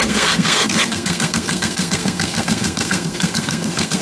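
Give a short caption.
Stepper motors of a homemade RepRap Prusa 3D printer driving its axes and extruder in an unloaded dry run: rapid ticking.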